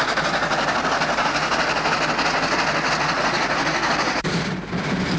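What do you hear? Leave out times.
Steam locomotive working, a steady rush of steam with a fast, even chuffing.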